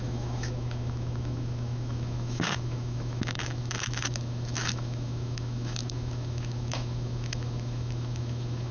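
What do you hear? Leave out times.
Chinchilla nibbling and chewing a goji berry held in its front paws.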